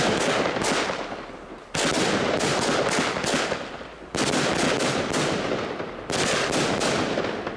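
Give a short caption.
Blackboxx 'Schwarze Witwe' fireworks battery (cake), fired three at once, shooting shell after shell.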